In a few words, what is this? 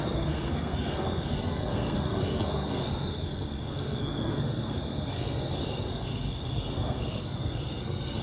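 insects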